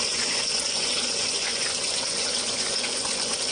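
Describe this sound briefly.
Hot oil sizzling steadily around two whole tilapia shallow-frying in a pan, with scattered small crackles.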